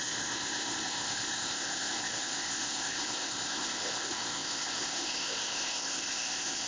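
An older hobby lathe running under power: a steady, even machine hum with a hiss above it.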